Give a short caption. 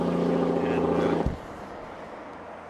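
An engine or motor running steadily at one constant pitch.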